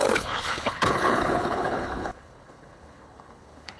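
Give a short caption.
Skateboard wheels rolling on concrete.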